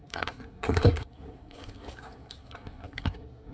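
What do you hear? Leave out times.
Objects being handled at close range: scattered crinkling and clicking, with four louder dull knocks spread through.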